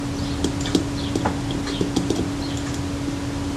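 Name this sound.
tweezers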